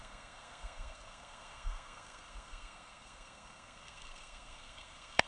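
Low, irregular rumbling bumps of wind and handling on a small action-camera microphone, with one sharp click shortly before the end.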